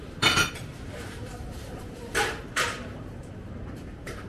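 Café-bar crockery and cutlery clinking: one sharp ringing clink about half a second in, then two shorter clatters a little after two seconds, over a low steady room hum.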